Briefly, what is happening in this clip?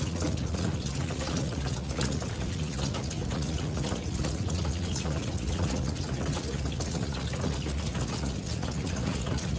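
Steady rain falling: an even hiss with a patter of separate drops and a low rumble underneath.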